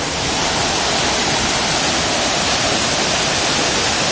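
Waterfall pouring into its pool: a steady rush of falling and splashing water, growing a little louder over the first second.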